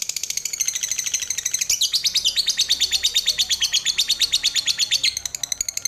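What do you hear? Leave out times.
Lutino peach-faced lovebird calling.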